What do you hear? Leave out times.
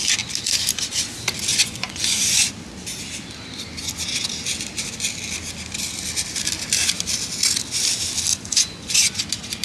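Craft knife blade cutting through a white polystyrene foam lunch-box tray: an irregular scratching and crackling that comes and goes with each stroke of the blade along the marked circles.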